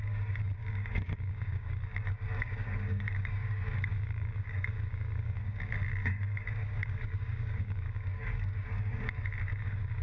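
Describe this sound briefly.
An engine running steadily, a loud low drone that holds an even level throughout.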